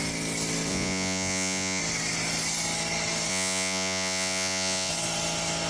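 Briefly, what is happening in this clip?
Pressure washer running with a foam cannon, a steady motor hum under the hiss of the foam spray.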